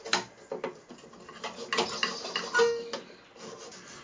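Stiff bristle brush scrubbing dust off a rusty steel radio chassis in quick, irregular strokes, the bristles scraping and clicking against the metal.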